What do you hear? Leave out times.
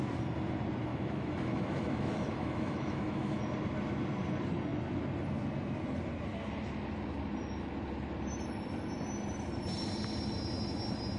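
Cabin of a 2011 NABI 40-SFW transit bus heard from the back seat while riding: its Cummins ISL9 diesel running steadily under road rumble and light rattles.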